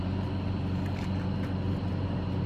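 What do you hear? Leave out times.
A steady low engine or motor hum, with a few faint clicks over it.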